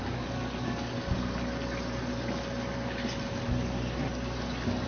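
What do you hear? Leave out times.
Water running and trickling in a small aquaponics tank system, steady throughout, with a faint low hum underneath.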